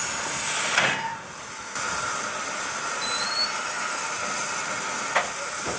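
Steam hissing steadily from the cylinder drain cocks of an LMS Class 3F 'Jinty' 0-6-0 tank locomotive. The hiss breaks off for about half a second roughly one and a half seconds in, then comes straight back. A sharp knock sounds just before the break, and a lighter click near the end.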